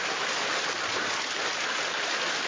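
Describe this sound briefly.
Hail and heavy rain pelting a wooden porch deck and the yard around it: a steady, dense patter of many small impacts.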